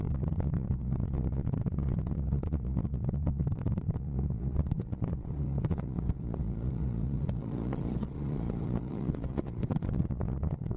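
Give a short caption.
Royal Enfield Scram 411's single-cylinder engine running steadily at cruising speed on the road. Wind rushes over the microphone and swells up in three stretches.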